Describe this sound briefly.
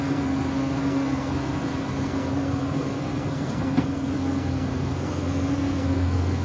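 SANY SY135C crawler excavator's diesel engine running with a steady hum while it digs.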